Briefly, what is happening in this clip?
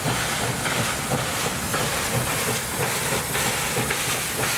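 NSW 36 class 4-6-0 steam locomotive 3642 working a passenger train as it approaches and passes close by, its exhaust beating in a steady rhythm over the hiss of steam, growing slightly louder as it nears.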